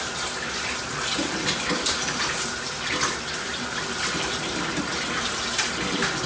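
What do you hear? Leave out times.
Kitchen tap running steadily into a sink. It comes on abruptly, with scattered light knocks and clicks over the flow.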